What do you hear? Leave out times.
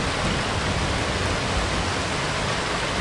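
Steady rain falling, a recorded rain-and-thunder ambience.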